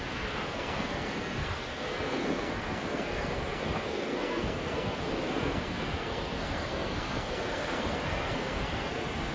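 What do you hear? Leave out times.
Pacific surf washing steadily onto a sand and cobble beach, with wind buffeting the microphone in a low, gusty rumble.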